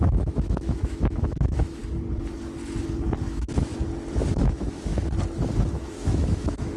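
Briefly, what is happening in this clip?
1989 Yamaha 40 hp two-stroke outboard running steadily, driving an aluminum bass boat across the lake, under heavy wind buffeting on the microphone.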